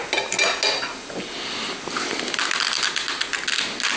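Cutlery clicking and tapping against a plate as more food is taken up. A few scattered clicks, then a quick run of light clicks in the last second and a half.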